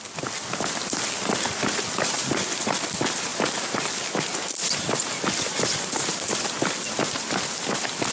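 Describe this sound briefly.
Footsteps of a person walking briskly behind a trailing bloodhound: a quick, uneven run of soft steps throughout, with a few sharper knocks from the hand-held camera.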